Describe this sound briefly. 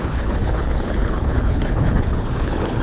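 A full-suspension mountain bike ridden at speed on a gravel and dirt trail: tyres crunching and the bike rattling over bumps, with heavy wind rumble on the microphone.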